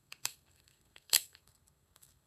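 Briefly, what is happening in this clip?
Hands squeezing and tearing apart small donut-shaped toys: irregular crisp clicks and short spells of crackling.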